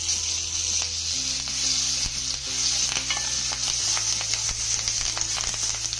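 Hot oil sizzling in a kadai as fresh curry leaves fry in the tempering for lemon rice, with a steel spoon scraping and clicking against the pan as it stirs.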